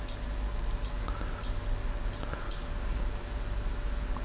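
A few faint, sharp computer mouse clicks, spaced irregularly, over a low steady hum.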